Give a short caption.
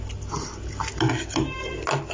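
Built-up freezer frost being scraped and scooped with a metal spoon: irregular crunching and scraping of the packed ice crystals, with a steady low hum underneath.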